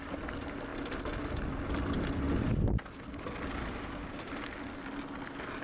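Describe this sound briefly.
Mountain bike rolling fast down a dirt trail: steady tyre rumble, with the bike rattling and knocking sharply over bumps and roots many times.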